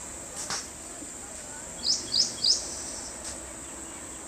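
A small bird chirping in the background: three quick high chirps about two seconds in and another near the end, over a faint steady high hiss.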